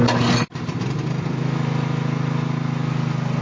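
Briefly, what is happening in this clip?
Steady running of the Neffco bowl centrifuge and a small engine-driven water pump, with water feeding through the bowl. The sound is louder.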